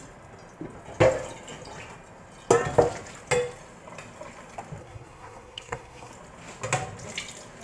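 Wire cooking rack knocking and clinking against a stainless steel roasting pan as it is set in place and adjusted: a few sharp metallic clanks with a short ring, several together about two and a half seconds in and one more near the end.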